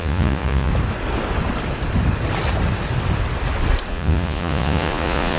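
Wind buffeting the microphone over sea waves washing against a rocky shore, a steady rushing with a gusting low rumble.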